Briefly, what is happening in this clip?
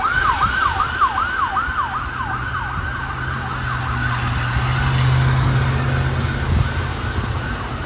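Police sirens of a motorcade escort passing.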